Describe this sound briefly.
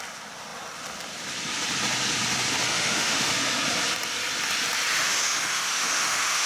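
N-gauge model trains, a Kintetsu 23000 series Ise-Shima Liner and an 80000 series Hinotori, running on plastic track.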